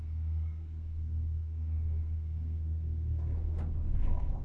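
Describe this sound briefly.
Gondola cable car cabin travelling along its cable, heard from inside as a steady low hum.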